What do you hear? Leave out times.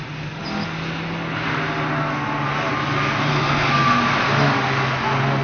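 Honda Integra Type R's 1.8-litre four-cylinder VTEC engine driven hard, heard from the trackside over several separate passes. The engine note climbs and drops as the car accelerates and changes gear, swelling as the car comes near and fading as it goes away.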